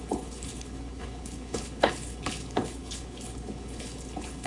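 A utensil stirring and mashing soft sweet potato mash in a bowl, mixing in brown sugar, with a few soft clicks where it taps the bowl.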